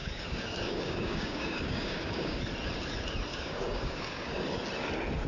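Wind buffeting the microphone over the wash of ocean surf.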